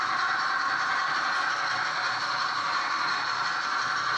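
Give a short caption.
Märklin H0 model trains running on the layout track: a steady rattling hum of wheels and motors.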